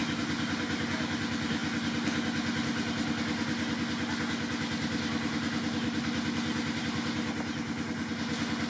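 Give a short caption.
A small engine idling steadily, a low hum with a fast even pulse that never changes in speed or loudness.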